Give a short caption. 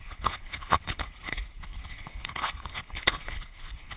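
Mountain bike riding fast over a rocky dirt trail: a constant irregular clatter and rattle of the bike and tyres over stones, with a low rumble underneath.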